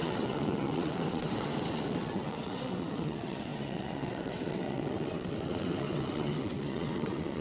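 Gas blowtorch fed from an LPG cylinder burning steadily as its flame singes plucked broiler chickens.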